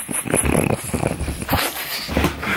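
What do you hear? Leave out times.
Pug vocalising close by: a run of short, breathy noises.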